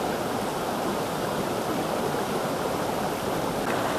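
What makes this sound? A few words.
stream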